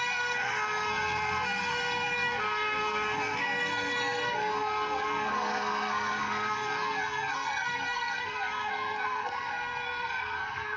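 Fire engine sirens sounding as the truck turns out on an emergency call. A two-tone hi-lo siren alternates between two pitches about once a second, over a second siren sweeping rapidly up and down. The sound slowly fades as the truck moves away.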